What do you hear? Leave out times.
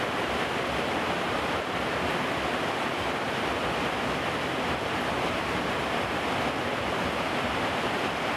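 Heavy rain pouring down on garden plants and ground: a loud, dense, even hiss that holds steady without let-up.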